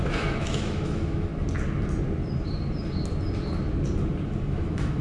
Glauzig Factory Ruin
Glauzig, factory, ruin, salt, sugar, tobacco, DDR, Background Listening Post